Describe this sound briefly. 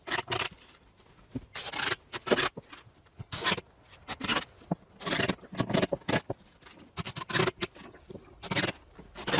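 Irregular knocks and scrapes of wooden boards and triangular wood pieces being handled and set into the corners of a wooden box.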